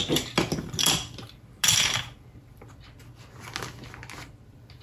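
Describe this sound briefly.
Plastic bags crinkling and rustling as they are handled.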